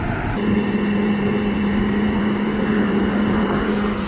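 A vehicle engine running steadily, a constant low hum over a rushing hiss; the hum shifts abruptly to a slightly higher, stronger note about half a second in.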